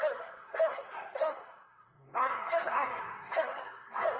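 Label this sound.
dog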